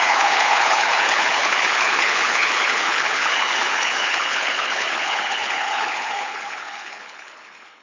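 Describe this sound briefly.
A crowd applauding.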